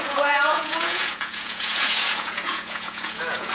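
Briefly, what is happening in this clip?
Indistinct voices of adults and children talking and exclaiming in a room, over a steady low hum on the recording.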